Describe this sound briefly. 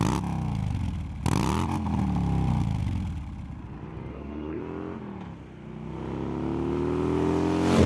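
Harley-Davidson big-twin V-twin engine fitted with aftermarket slip-on mufflers: Bassani 3" Firepower for most of the clip.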